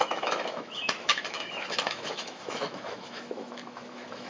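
Labrador puppies' paws and claws pattering and scrabbling on a concrete floor and raised dog cots as they play: a run of light, irregular clicks and taps.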